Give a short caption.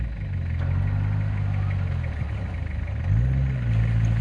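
Engines of off-road pickup trucks running on snow.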